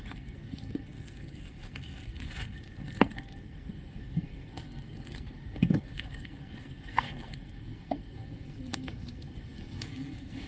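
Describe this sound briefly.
Parcel being unwrapped by hand: a plastic mailer bag, bubble wrap and a cardboard box rustling, crinkling and scraping, with a few sharp knocks as things are set down or bumped on the desk.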